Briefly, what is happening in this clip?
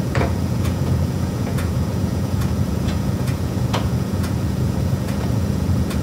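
Wood burning behind the closed door of a log-burning stove, crackling faintly: a few sharp, irregular pops.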